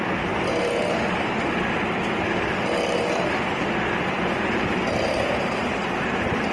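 Motor-driven pumping mechanism of a hydraulic bottle-jack bending machine running steadily, with a recurring mechanical stroke sound about every two seconds, three times, as the linkage pumps the jack.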